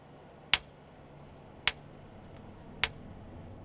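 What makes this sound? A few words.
ticking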